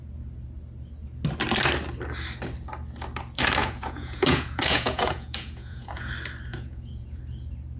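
A quick series of sharp clicks and clatters. There is a short burst about one and a half seconds in and a longer run from about three and a half to five and a half seconds in.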